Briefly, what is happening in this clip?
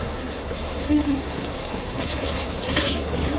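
A wooden spatula stirring and scraping minced meat and potato pieces in a stainless steel pot.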